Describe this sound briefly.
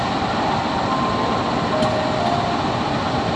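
Diesel locomotive of a passenger train running close by: a steady, even engine rumble.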